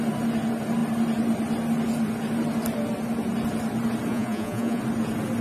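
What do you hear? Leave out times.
Cordless hair clipper running with a steady hum while its blade corner is worked through short hair to blend a fade.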